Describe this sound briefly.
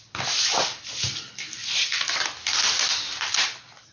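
Plastic protective film being laid and pressed back onto the sticky diamond painting canvas: irregular crinkling and rustling with short sharp crackles.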